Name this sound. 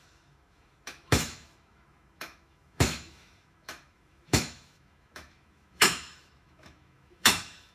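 punching bag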